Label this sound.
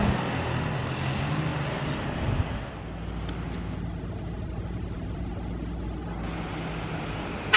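bus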